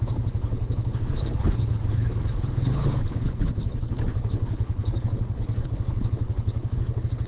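Suzuki GSX-S150 single-cylinder four-stroke engine running at low speed while the bike is ridden slowly over a rough dirt track, with a fast, even low pulsing throughout.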